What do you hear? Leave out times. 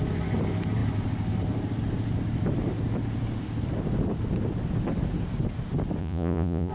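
Thunderstorm wind gusting across the microphone: a loud, steady rushing rumble.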